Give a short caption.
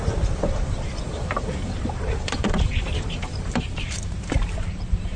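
Wooden boat being poled by hand through floating water hyacinth.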